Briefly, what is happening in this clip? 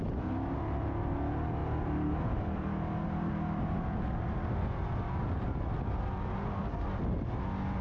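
Race car engine running hard, its pitch rising and falling again and again as it accelerates and eases off, over a constant rushing noise.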